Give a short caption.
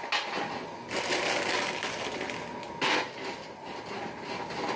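Kitchen handling noises: a few sharp knocks and clatters.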